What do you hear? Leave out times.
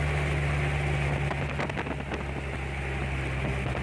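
Cessna 172's piston engine and propeller running steadily during a pre-flight engine run-up, heard from inside the cockpit.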